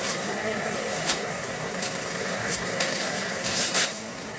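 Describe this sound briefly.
Backpack brush cutter's small petrol engine running at high revs while cutting weeds.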